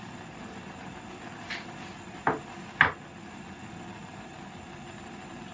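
Kitchen handling sounds at a stove: a faint tap, then two sharp clinks about half a second apart, like a bowl or utensil knocking against cookware, over a steady low hum.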